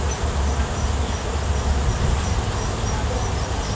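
An insect chirping in short, high, evenly spaced pulses, two or three a second, over a steady low rumble.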